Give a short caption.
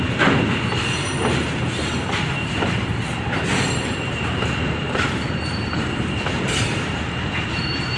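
Freight wagons rolling past on the rails.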